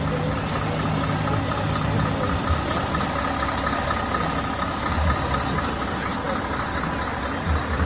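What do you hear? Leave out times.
Truck engine idling steadily, with voices in the background.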